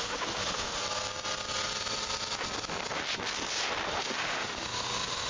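Yamaha FZ-09's inline three-cylinder engine running at road speed through curves, under wind noise on the microphone. The wind buffeting swells and is loudest about three to four seconds in.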